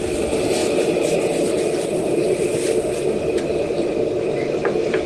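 Gas stove burner running steadily under a stainless steel wok in which soy-sauce braising liquid bubbles, with a few light clinks of the ladle against the wok in the second half.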